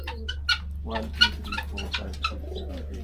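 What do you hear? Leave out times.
A flock of doves cooing in their coop, mixed with many short, high chirps and peeps from the birds.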